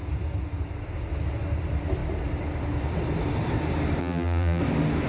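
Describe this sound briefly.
Passenger train passing along the station platform.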